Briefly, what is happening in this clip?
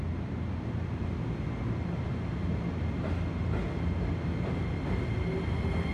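E257 series electric train standing at a platform over a steady low hum.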